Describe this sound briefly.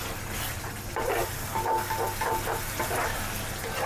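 Pork frying in curry paste in a hot pan, sizzling steadily, just seasoned with fish sauce.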